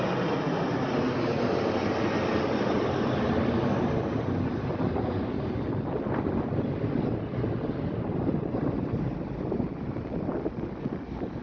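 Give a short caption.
Boeing 737-800's CFM56 turbofan engines at takeoff thrust, a loud jet roar as the airliner climbs away.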